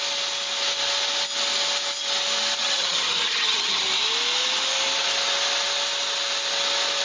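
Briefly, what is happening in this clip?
Electric angle grinder running continuously with an abrasive disc held against stainless steel trim, grinding down a weld.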